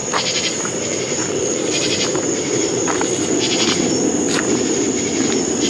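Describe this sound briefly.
Night insects.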